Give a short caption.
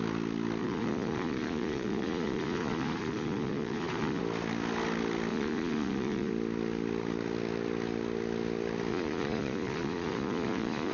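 Antonov An-2's nine-cylinder Shvetsov ASh-62 radial engine and propeller running on the ground, mostly steady.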